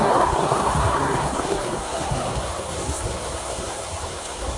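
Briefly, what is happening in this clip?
Wind buffeting the microphone of a phone held out on a selfie stick while cycling.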